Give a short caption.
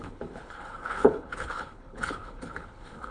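Wooden spoon stirring and folding crushed Oreo cookies into a thick cream mixture in a glass bowl: soft wet scraping.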